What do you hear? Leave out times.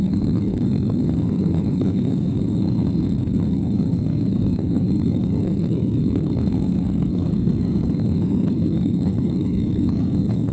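Steady low roar of a jet airliner's engines and rushing air, heard from inside the cabin during the climb after takeoff.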